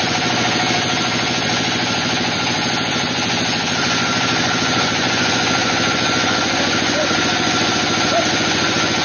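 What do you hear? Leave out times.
Log band sawmill running steadily, a continuous machine drone from its drive and band blade.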